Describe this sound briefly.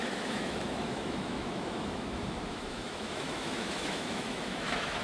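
Strong, gusty wind blowing in a steady rushing wash, with wind buffeting the microphone.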